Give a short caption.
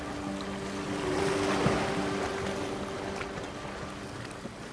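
Seaside outdoor ambience.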